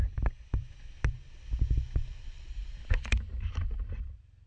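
Wind buffeting the microphone with sharp knocks and splashing as a Subaru wagon drives through a muddy water-filled hole. The noise stops abruptly about four seconds in.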